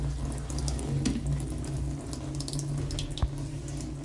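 Water running from a stainless steel kitchen faucet into a stainless steel sink as a glass and hands are rinsed under it, with splashing and one sharp knock about three and a half seconds in. The flow is somewhat weak.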